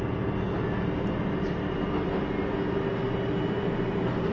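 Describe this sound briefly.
Running sound inside a KiHa 25 diesel railcar.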